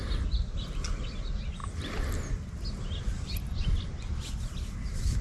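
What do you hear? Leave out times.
Wind rumbling on the microphone, with scattered faint chirps of small birds.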